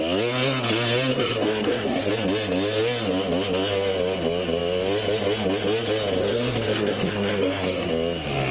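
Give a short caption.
Dirt bike engine heard from on board, its revs rising and falling over and over as it is ridden.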